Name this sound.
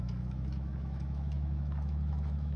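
truck engine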